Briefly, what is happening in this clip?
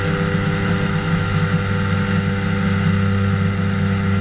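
Engine of a flying inflatable boat driving its pusher propeller at steady cruise power in flight: a loud, even drone that holds the same pitch throughout.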